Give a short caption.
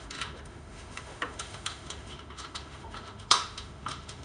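Scattered metallic clinks and clicks of hand tools on bolts as a burner's fan housing is tightened down.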